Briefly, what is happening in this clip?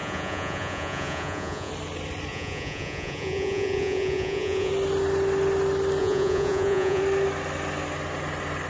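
House Tug tracked mobile-home mover's engine running steadily.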